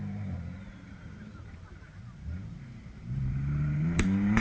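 Off-road 4x4's engine revving as it drives over the dirt course, rising steadily in pitch and getting louder through the last second and a half. A sharp crack and a short rush of noise come near the end.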